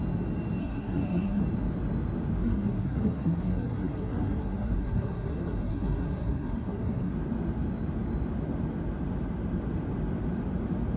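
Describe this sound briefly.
Norfolk Southern freight train's cars rolling past a grade crossing, heard from inside a car: a steady, unbroken rumble of wheels on rail, with faint thin high whines coming and going.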